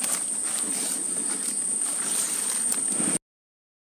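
Insects calling outdoors in one steady high note, with a few faint ticks, cutting off suddenly into total silence about three and a half seconds in.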